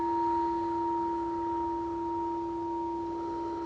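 A singing bowl ringing on with a steady low tone and two higher overtones, slowly fading.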